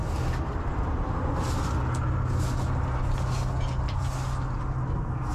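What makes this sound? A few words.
footsteps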